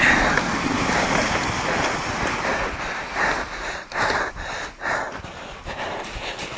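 Wind rushing over a helmet camera's microphone and a mountain bike's tyres running through soft snow, growing quieter as the bike slows almost to a stop. From about halfway, short crunching bursts come about twice a second.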